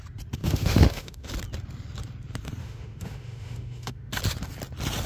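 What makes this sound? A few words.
rustling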